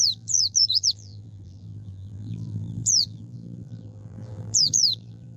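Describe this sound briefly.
White-eye (pleci) calling.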